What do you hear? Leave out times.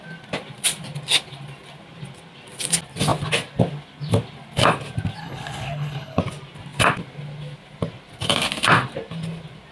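Onions being peeled and cut with a kitchen knife on a bamboo cutting board: irregular sharp knocks of the blade striking the board, with soft rustles of onion skin in between.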